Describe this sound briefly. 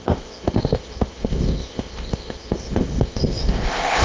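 A quick, irregular run of sharp wooden knocks as a long bar is worked down between roof timbers.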